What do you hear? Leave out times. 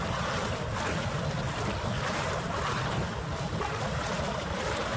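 Wind buffeting the microphone over choppy harbour water, with irregular splashes of waves lapping, all sped up nearly threefold.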